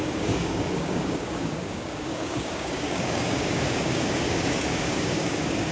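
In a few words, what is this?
ocean waves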